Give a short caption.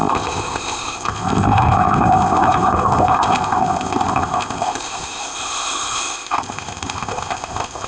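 Scuba diver breathing through a regulator underwater.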